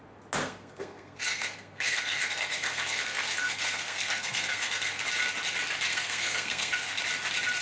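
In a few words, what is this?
cocktail shaker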